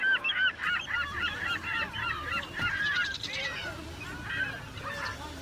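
A flock of birds calling together in many short, overlapping honking calls. The calls are busiest in the first three or four seconds and thin out toward the end.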